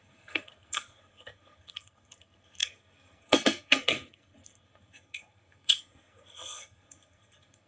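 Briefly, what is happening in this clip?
Close-miked mouth sounds of a person eating rice and fish by hand.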